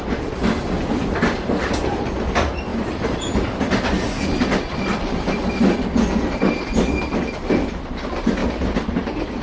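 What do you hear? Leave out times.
Passenger train running at speed: the steady rumble of the coaches, with the wheels clattering irregularly over the rail joints.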